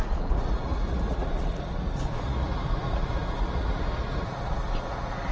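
Fuel dispenser pumping petrol into a motorcycle's tank through the nozzle, a steady low hum with a rushing hiss.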